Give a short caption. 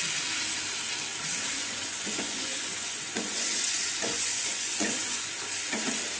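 A wet spice paste sizzling in hot oil in a non-stick pan, stirred and scraped with a wooden spatula.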